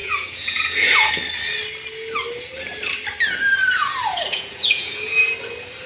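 Underwater hydrophone recording of beluga whales whistling, many quick high whistles overlapping and sweeping up and down, over a lower, slowly rising call from a bowhead whale.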